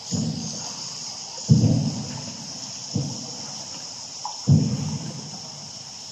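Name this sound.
paddle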